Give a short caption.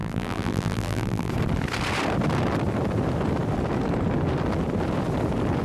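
Wind buffeting the microphone over the steady noise of a fast boat running at speed and its churning wake.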